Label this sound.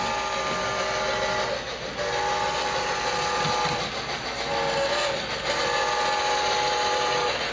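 model train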